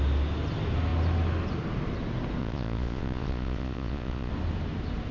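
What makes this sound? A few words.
road traffic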